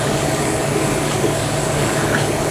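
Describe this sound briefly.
Bathroom sink tap running steadily, the water splashing over hair and into the basin as hair is washed under it.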